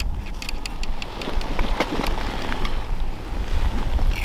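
Wind buffeting the microphone in gusts, with a few light clicks in the first second or so.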